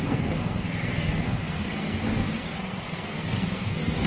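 Mini excavator's small engine running steadily as the machine is driven on its rubber tracks off its shipping pallet, with a short rush of noise and a knock near the end.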